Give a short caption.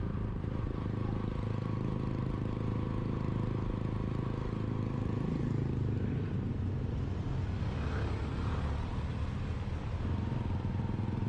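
Motorcycle engine running steadily while riding, with small rises and falls in speed, mixed with wind and road noise. Heard through an action camera's built-in microphone covered with foam.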